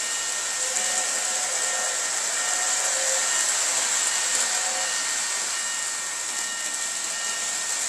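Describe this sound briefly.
Lionel O gauge Polar Express model train running on its track: a steady hissing running noise that swells and fades as the train circles past, with faint thin high tones over it.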